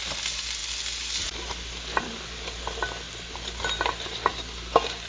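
Diced potatoes sizzling in oil in a nonstick frying pan while a wooden spoon stirs them. After about a second and a half the sizzle stops, and scattered knocks and scrapes follow as the spoon pushes the browned potatoes out of the pan into a bowl, the loudest near the end.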